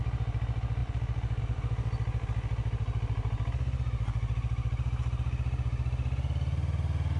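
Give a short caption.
Motorcycle engine and exhaust running as the bike is ridden at low speed, a steady, evenly pulsing low rumble.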